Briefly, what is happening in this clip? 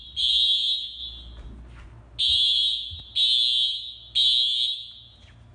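Dormitory fire alarm sounding the temporal-three evacuation signal.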